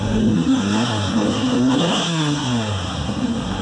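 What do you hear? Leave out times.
Mitsubishi RVR Hyper Sports Gear R's turbocharged 4G63 four-cylinder, breathing through an RS*R cat-back and a 3-inch catless stainless downpipe, just after a cold start.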